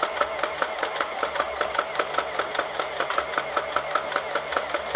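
Boomco Colossal Blitz battery-powered toy dart blaster firing rapid-fire: a steady motor whir under an even run of sharp shots, about four to five darts a second.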